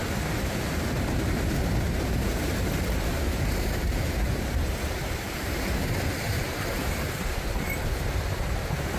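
Sea waves breaking and washing against shoreline rocks, a steady surf noise with wind rumbling on the microphone.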